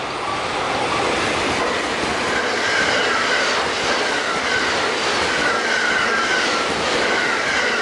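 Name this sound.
train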